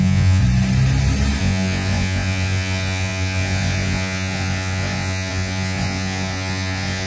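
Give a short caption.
0 gauge model steam locomotives running slowly around a layout's shed yard.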